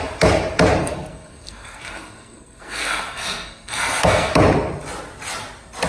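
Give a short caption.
Claw hammer striking a wood chisel to cut a mortise in a timber beam: repeated sharp knocks in short runs with brief pauses between them.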